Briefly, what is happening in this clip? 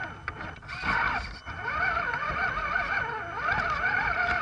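RC scale crawler's electric motor and gearbox whining, the pitch wavering up and down with the throttle as it crawls slowly over rough ground and log steps.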